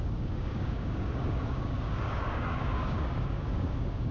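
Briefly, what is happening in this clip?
Steady rush of wind on the microphone over the rumble of road traffic, riding in the open among slow-moving cars and motorbikes.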